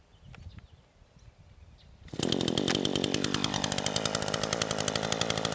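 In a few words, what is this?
chainsaw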